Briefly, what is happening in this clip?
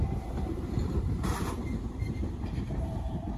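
R68 subway train running past on the rails and pulling away, its rumble and wheel clatter slowly fading.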